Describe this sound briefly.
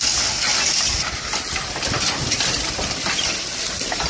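Hay loader being pulled across a field, its rake and slatted elevator rattling and rustling as they lift loose hay, with scattered knocks.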